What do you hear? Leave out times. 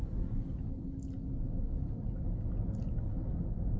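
Low, steady rumble inside a gondola cable car cabin as it travels down the line.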